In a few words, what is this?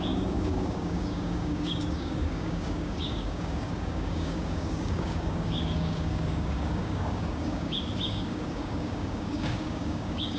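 bird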